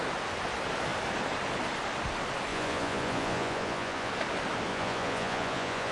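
Steady seaside ambience: an even hiss of wind and sea with no distinct events.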